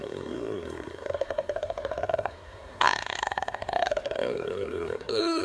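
A person burping: a rattling belch about a second in, then a longer drawn-out one that falls in pitch.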